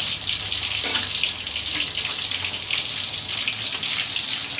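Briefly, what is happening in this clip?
Hot oil sizzling steadily in a wok as battered catfish and loose crispy batter deep-fry until dry and crunchy.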